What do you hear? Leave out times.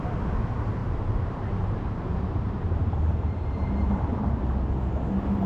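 Downtown street traffic heard from a moving bicycle: a steady rumble of road noise.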